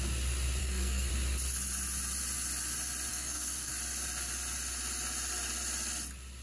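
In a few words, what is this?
belt grinder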